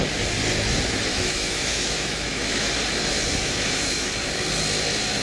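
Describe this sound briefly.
Jet airliner engines at taxi power, a steady high whine over a broad rumble.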